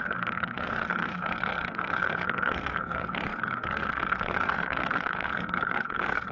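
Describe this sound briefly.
Steady rolling noise from a Gazelle Paris C7 e-bike on the move: tyre and wind noise with a constant high hum and a lower hum, unbroken throughout.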